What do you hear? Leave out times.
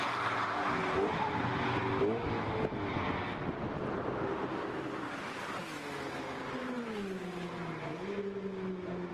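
BMW M3 GT race car with an Akrapovič exhaust running hard on the circuit. Its engine note climbs and drops sharply again and again with the gear changes.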